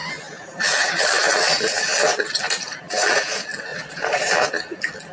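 A person slurping chili-hot water spinach in coconut sauce off chopsticks, with noisy sniffs and breaths in about five bursts roughly a second apart; the chili heat is making her nose run.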